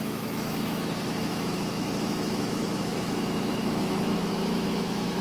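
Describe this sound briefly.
Argo amphibious ATV's engine running steadily under way, heard from on board the moving vehicle.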